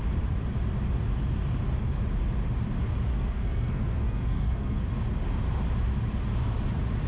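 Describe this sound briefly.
Steady low rumble of a Tohoku Shinkansen train running at speed, heard from inside the passenger cabin.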